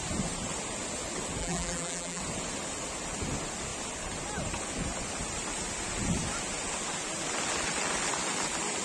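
Swollen, fast-flowing flood stream rushing, a loud steady roar of water.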